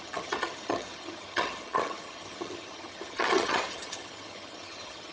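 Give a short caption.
Clicks and metallic clatter as a monitor's power and inverter circuit board is handled and lifted out of its sheet-metal chassis tray.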